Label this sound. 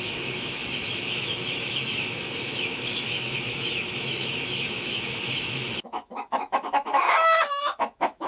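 chicken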